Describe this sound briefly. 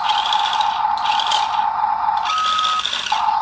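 Small electric motors and gearing of a radio-controlled toy dump truck whirring in a series of short bursts, over a steady high-pitched whine.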